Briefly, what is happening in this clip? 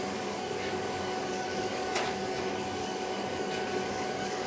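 HP Designjet 5000ps large-format inkjet printer printing.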